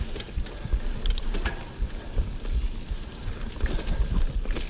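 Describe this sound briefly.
Giant mountain bike ridden fast over a rooty dirt trail: steady low rumble and hiss of tyres and moving air, broken by many sharp rattles and knocks as the bike jolts over roots and rocks.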